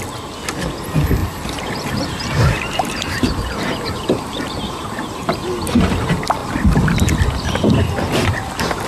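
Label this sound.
fish splash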